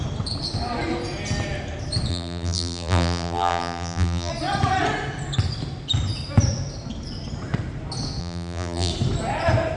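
Basketball dribbled on a hardwood gym court, bouncing several times at an uneven pace, the thuds echoing in the large hall.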